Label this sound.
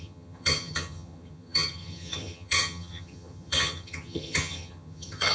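cutlery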